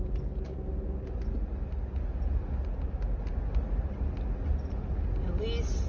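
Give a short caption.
Steady low rumble of a car's engine and road noise heard inside the cabin while driving.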